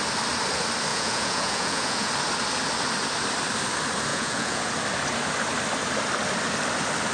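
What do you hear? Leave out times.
Water of a rocky mountain stream and small waterfall rushing over boulders, a steady, unbroken rush.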